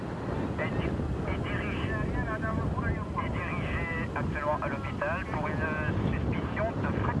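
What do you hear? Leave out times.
Live road sound from a vehicle moving with a cycling race: wind rushing over the microphone and a motor vehicle running.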